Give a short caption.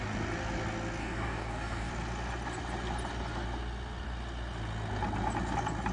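Diesel engine of earthmoving machinery running steadily at a low, even pace.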